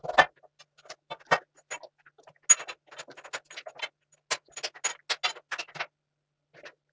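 Steel clamps and hold-down hardware being set and shifted on a planer mill's T-slot table: a run of sharp metallic clicks and clinks, thickest in the middle, stopping about six seconds in.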